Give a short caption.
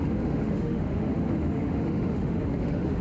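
Steady cabin noise of an Airbus A320 on final approach with flaps out, heard from a seat over the wing: an even, low rush of airflow and the CFM56 turbofan engines at approach power.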